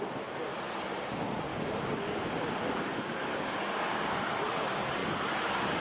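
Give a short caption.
Embraer ERJ-145 regional jet on short final, the noise of its twin rear-mounted turbofans growing steadily louder as it nears.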